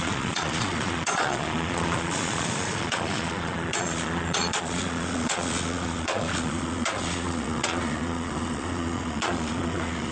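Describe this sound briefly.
A dump truck's engine running steadily, with sharp metallic knocks at irregular intervals as the tailgate latches at the back of the tipper body are worked loose before the crushed stone is tipped.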